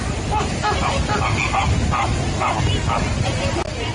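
A flock of flamingos calling: a flurry of about ten short, goose-like honks in quick succession.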